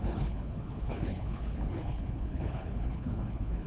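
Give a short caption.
Electric commuter train running, heard from inside the car.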